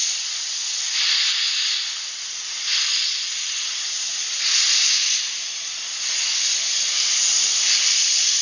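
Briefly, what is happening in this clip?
JNR Class C62 No. 2 steam locomotive moving off slowly with its cylinder drain cocks open, steam hissing loudly and steadily.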